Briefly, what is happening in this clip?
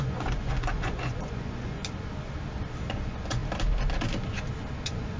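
Scattered light clicks and taps of small laptop screws being set down on a magnetic screw mat, and of the mat and the laptop's plastic bottom case being handled.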